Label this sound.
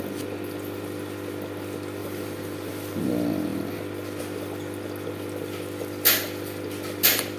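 aquarium pump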